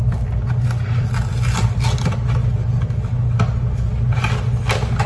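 A cardboard box of yellow rice mix being torn open by hand: short crackling and tearing scrapes at irregular intervals, over a steady low hum.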